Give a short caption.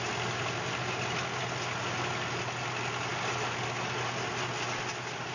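Small rice combine harvester running steadily while harvesting rice: a constant low engine drone under an even mechanical rush from its cutting and threshing gear.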